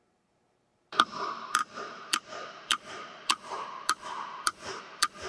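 A steady series of nine sharp taps, a little under two a second, starting about a second in, as the sheet-steel cooling fan is knocked onto the shaft end of an electric motor. Each strike leaves the fan ringing.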